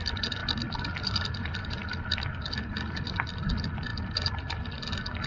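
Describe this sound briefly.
Bicycle tyres rolling over a rough gravel path, with a steady low rumble and frequent small rattling clicks from the bike. A faint steady high hum runs underneath.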